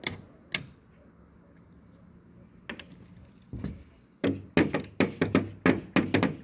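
Claw hammers striking on plywood slab-roof formwork: a few scattered blows, then a quick run of about a dozen blows, about five a second, in the second half.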